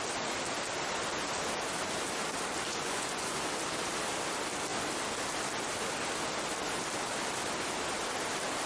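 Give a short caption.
Steady rain: an even, unbroken hiss of falling rain that holds the same level throughout.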